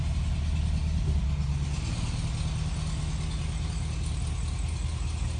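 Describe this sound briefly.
1967 VW Bus's air-cooled flat-four engine running as the bus drives slowly, a steady low pulsing drone.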